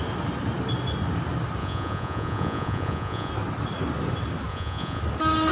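Street traffic noise heard from above, with a few brief, faint horn toots.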